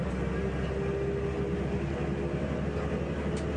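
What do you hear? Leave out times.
City bus driving.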